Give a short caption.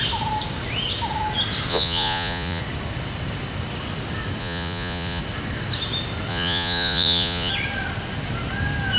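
Wild birds calling in forest: scattered quick chirps and rising and falling notes, over a steady high-pitched hum.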